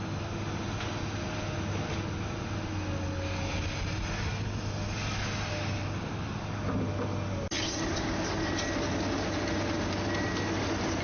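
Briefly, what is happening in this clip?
Komatsu PC200 excavator's six-cylinder diesel engine running under hydraulic load, its pitch dipping and recovering as the machine works.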